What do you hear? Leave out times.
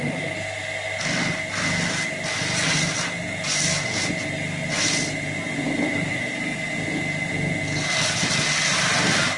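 Small electric maize sheller running: the motor and its spinning roller give a steady whine and hum while cobs are pressed against the roller, and the stripped kernels make a gritty, hissing rattle that comes and goes.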